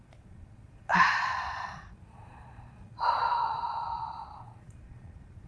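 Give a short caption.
A woman breathing audibly through the mouth: about six slow, even breaths with pauses between them.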